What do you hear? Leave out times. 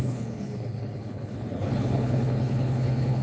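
A semi truck's diesel engine, heard from inside the cab, pulling up through the gears.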